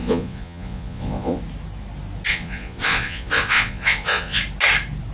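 Spoon tapping and clinking against a glass bowl as sour cream is knocked off it into the bowl: a quick run of sharp taps starting about halfway through.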